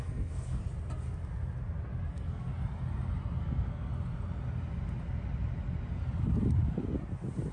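Steady low rumble of vehicle noise, swelling louder for about a second near the end.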